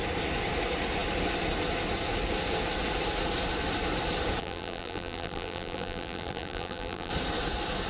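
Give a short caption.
Starvel Sunrise Peacock fountain, a fan-shaped multi-tube ground firework, spraying sparks with a steady hiss.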